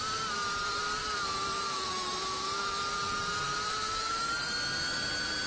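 FPV quadcopter's brushless motors and propellers whining at steady throttle, the pitch holding nearly level and creeping slowly upward.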